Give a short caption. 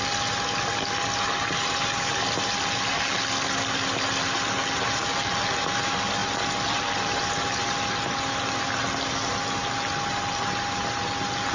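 Chicken pieces deep-frying in hot oil in a wok.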